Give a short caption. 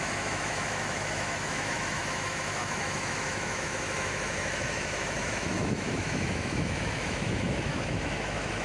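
Motorised outrigger boat under way: its engine drones steadily under a constant rush of wind and water.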